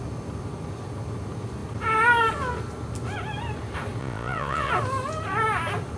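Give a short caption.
Newborn Boxer puppies squeaking and whimpering while nursing: short, high, wavering squeals.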